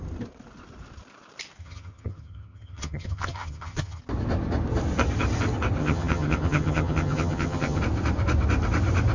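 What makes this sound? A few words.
dog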